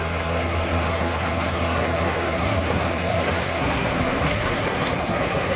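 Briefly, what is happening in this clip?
Two JR DE10 diesel-hydraulic locomotives and the Maya 34 track-inspection car rolling slowly past.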